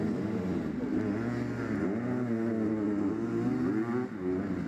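Racing sidecar motocross outfits' engines revving hard, several at once, their pitch repeatedly rising and falling with the throttle.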